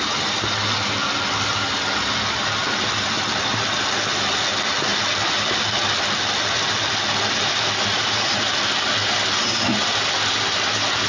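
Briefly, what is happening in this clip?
A flat spatula stirring and scraping a spinach, eggplant, potato and shrimp curry in a wok.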